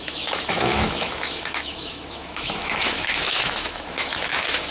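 Clear plastic packaging of diamond-painting drill strips crinkling and crackling as it is handled, with a soft bump about a second in.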